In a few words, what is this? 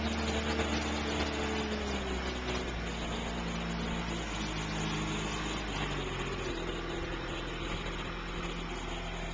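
backhoe engine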